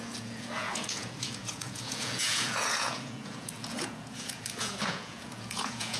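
Slime being squeezed and pressed by hand into a plastic cup: small wet clicks and pops, with a longer squelch of pushed-out air a little after two seconds in.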